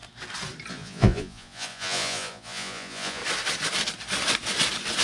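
Paper towel damp with isopropyl alcohol rubbing and rustling against a dirty RC shock body as it is wiped clean, with a single knock about a second in.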